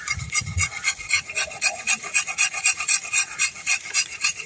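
Curved aruval sickle blade being sharpened by hand, its edge scraped in quick, even strokes with a faint metallic ring, about four strokes a second, stopping suddenly near the end.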